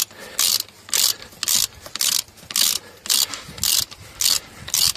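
Hand ratchet wrench tightening a wheel bolt: short bursts of ratchet clicking, about two a second, one with each back-swing of the handle.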